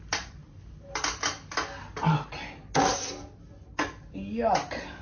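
A metal taping knife spreading joint compound on a drywall ceiling patch, giving several sharp clicks and scrapes spaced about a second apart. A short voiced hum comes about four and a half seconds in.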